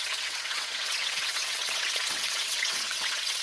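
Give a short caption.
Chopped peppers and onions sizzling in hot oil in a cast iron karahi over a high gas flame: a steady, dense sizzle, as the vegetables are stirred with a metal ladle that clinks against the pan a few times.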